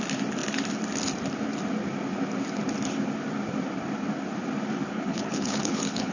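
Thin plastic film and a clear plastic tray crinkling as fingers pick at flaky soan papdi, in three short bursts: near the start, about two and a half seconds in, and near the end. A steady low hum runs underneath.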